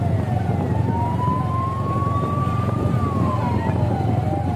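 A vehicle siren wailing: one tone rises slowly for about three seconds, drops, then starts rising again, with shorter falling tones repeating underneath. A steady low rumble of vehicle noise runs beneath it.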